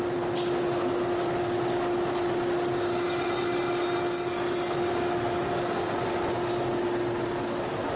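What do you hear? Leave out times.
Electric train at a station platform: a steady hum throughout.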